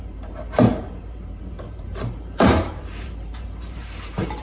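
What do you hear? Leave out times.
Parts of a countertop hydroponic garden, its metal light pole and plastic body, knocking as they are handled.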